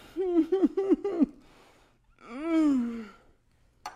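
A woman's wordless reaction to the burn of a chewed serrano pepper: a quick run of short hooting gasps, then one long falling 'ooh'. A single sharp knock comes near the end.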